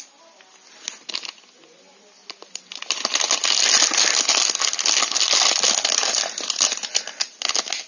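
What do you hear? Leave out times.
Plastic packaging crinkling and tearing in irregular bursts as a bubble-padded mailer is opened and a clear plastic bag is handled.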